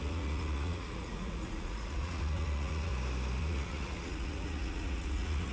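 Diesel engine of a compact wheel loader running steadily as the loader works, a strong low hum with a steady hiss over it. A short thump comes near the end.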